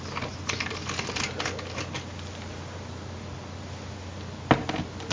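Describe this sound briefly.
Light scattered clicks and taps of a small Torx T5 screwdriver working the screws out of a laptop's base panel.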